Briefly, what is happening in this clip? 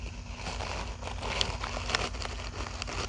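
Soft rustling and crackling of dry fibrous bedding as a rat snake shifts its coils while swallowing a mouse.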